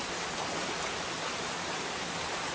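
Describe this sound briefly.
Waterfall: water pouring and rushing, a steady even roar of falling water with no breaks.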